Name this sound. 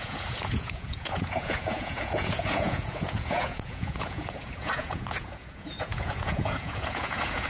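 dog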